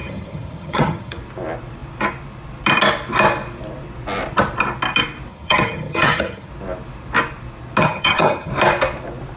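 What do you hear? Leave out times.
A steel wrench clinking and clanking irregularly against the hex nuts on threaded tensioning rods as they are turned to stretch the stator's wire loops.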